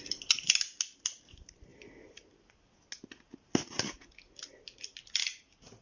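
Packing tape on a cardboard box being slit open with a blade: a series of short scrapes and clicks as the box is handled.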